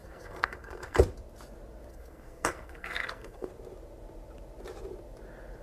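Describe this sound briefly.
Scattered small knocks and clicks of handling a wooden radio cabinet: it is turned and set down on the bench mat, and the tuning knob is worked off its shaft.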